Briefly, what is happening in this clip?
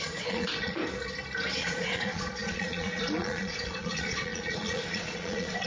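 Bathtub water running out down the drain, with scattered drips and small ticks over a low steady hum.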